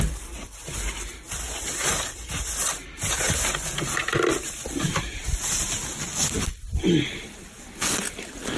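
Thin plastic ice-bucket liner bag crinkling and rustling as a hand works inside the bucket and lifts the bag out. The rustling is irregular, with many small sharp crackles.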